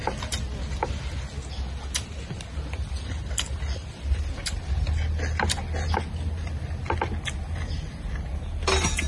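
Scattered light clicks and crinkles from crisp cabbage leaves and a coconut-shell spoon being handled while spiced minced frog is spooned into a leaf and folded, with a short flurry of crinkling near the end. A steady low hum runs underneath.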